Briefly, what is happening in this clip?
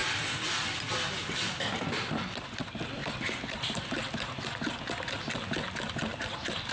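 Spiral wire whisk beating thick batter in a glazed ceramic bowl.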